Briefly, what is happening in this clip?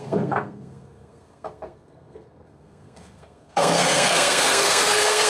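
A power tool on wood.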